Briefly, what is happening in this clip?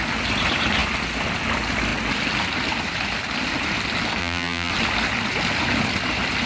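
Running water of a small stream, a steady, even sound.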